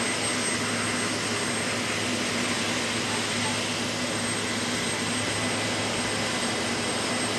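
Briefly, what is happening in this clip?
Aircraft turbine engines running: a steady jet whine with several held high tones over a low hum.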